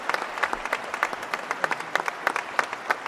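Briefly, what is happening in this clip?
Applause from a roomful of people, many hands clapping at once without a break.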